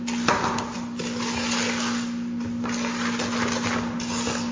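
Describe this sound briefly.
Spoon scraping and knocking against an aluminium pot in repeated strokes as a thick mix of egg whites and sugar is stirred, over a steady hum.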